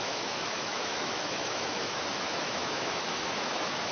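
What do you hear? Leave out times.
A waterfall and the mountain stream below it rushing over rocks: a steady, loud noise of falling and running water that does not change.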